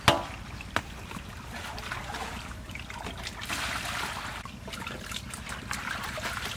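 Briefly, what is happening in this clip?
Water poured from a plastic scoop into a metal basin, with hands swishing leafy greens in a basin of water, pouring and splashing.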